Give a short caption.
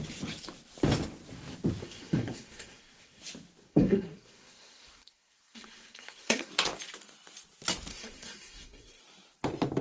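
Irregular thunks, knocks and rattles of a Hobie kayak's metal-framed mesh seat being handled and shifted on the plastic hull.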